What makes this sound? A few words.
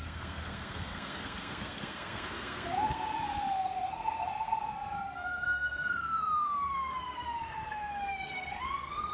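siren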